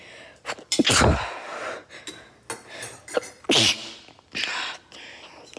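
A person sneezing twice, about a second in and again a little before four seconds; the two sneezes are the loudest sounds.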